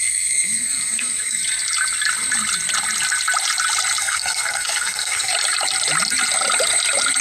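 Cooking oil poured in a thin stream into a wide aluminium pan, trickling and pattering into the growing pool; the patter gets busier from about a third of the way in. A steady high whine sits underneath.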